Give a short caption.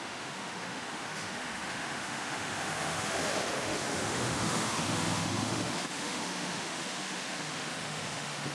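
Cars driving through deep floodwater on a city street: a steady hiss of water and tyre spray under a low engine hum.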